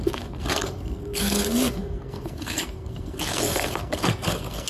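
Gift-wrapping paper and tissue paper being torn and crinkled off a boxed jigsaw puzzle, in several irregular rustling bursts. A short low hum about one and a half seconds in.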